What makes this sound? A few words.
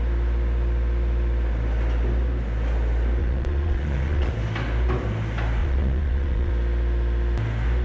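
track loader engine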